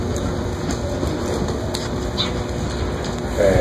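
Horse walking on a lunge line over soft arena footing, with a few scattered sharp clicks, and a voice starting near the end.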